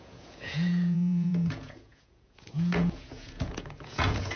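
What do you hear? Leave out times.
Mobile phone buzzing for an incoming call: three low, even buzzing pulses.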